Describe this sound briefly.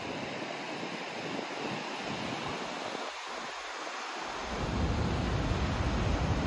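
Dettifoss waterfall pouring into its canyon: a loud, steady rushing noise.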